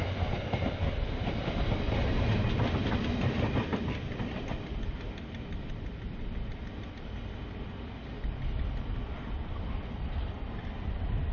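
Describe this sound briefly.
Passenger train passing, led by a KiwiRail DFB-class diesel locomotive.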